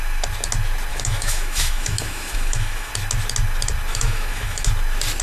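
Stylus tapping and clicking on a drawing tablet while words are handwritten: many irregular light clicks with soft low knocks beneath them.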